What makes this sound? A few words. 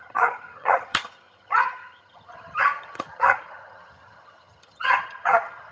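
dog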